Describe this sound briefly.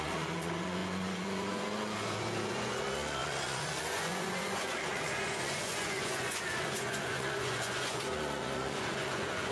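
Subaru Legacy engine heard from inside the cabin, accelerating and lifting off on a cone handling course.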